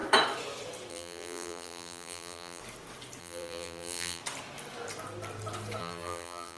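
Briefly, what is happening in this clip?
Spoon stirring a wet mix of olive oil, chopped herbs and spices in a small glass bowl.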